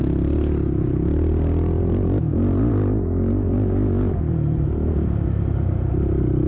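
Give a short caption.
Race ATV's engine heard close from on board, running hard along a rough dirt trail, its revs rising and falling as the rider works the throttle. The chassis rattles, with occasional sharp knocks over bumps and roots.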